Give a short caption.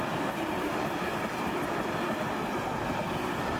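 Container freight train running past at speed.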